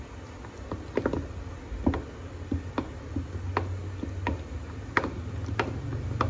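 A spoon clicking against the side of a container as wheat flour is stirred into water to make a thin slurry and break up its lumps, about one click every two-thirds of a second, over a steady low hum.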